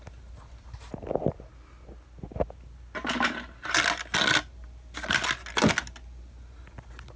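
Things on a cluttered shelf being handled and moved by hand: a few knocks, then several short bursts of rustling and clatter in the middle, with hum and room tone between.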